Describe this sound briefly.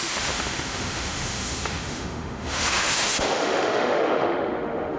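Trueno bang rocket (knalpijl) being set off.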